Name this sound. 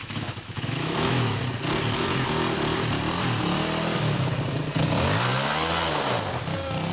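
motorcycle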